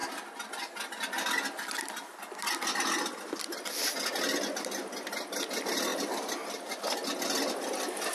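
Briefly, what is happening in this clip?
MerCruiser 350 Mag MPI V8 inboard engine idling steadily in neutral shortly after a cold start.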